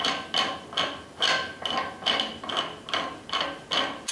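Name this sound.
bottle jack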